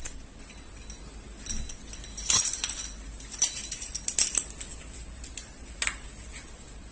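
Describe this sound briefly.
Metal hinge fittings of a soft-close toilet seat clicking and clinking as they are handled and screwed together, with small metal parts tapping against each other.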